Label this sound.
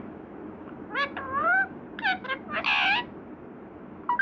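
parakeet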